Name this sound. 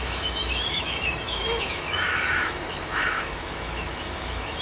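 crow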